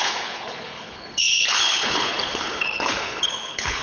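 Badminton rally: sharp racket strikes on the shuttlecock about every second or so, echoing in the hall, with shoes squeaking on the wooden court floor between shots and a thud of a footfall near the end.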